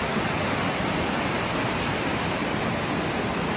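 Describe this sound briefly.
Steady rush of fast, high water in a swollen forest stream running over rocks, with no break or change.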